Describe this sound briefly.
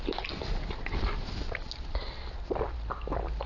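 Close-up mouth sounds of a man biting and chewing a braised chicken head: many short wet clicks and crunches.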